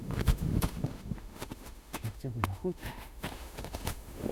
Court-St.-Étienne, Belgique - Rolling a snowball
Rolling a very very big snowball in a pasture.